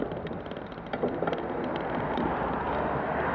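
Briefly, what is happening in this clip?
Wheels rolling and rattling over a rough woodland track.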